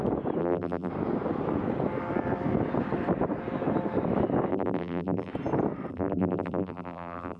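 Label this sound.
race car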